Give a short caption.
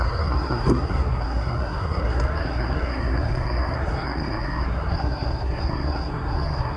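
Crickets chirping in a steady high trill with brief breaks, over a constant low rumble.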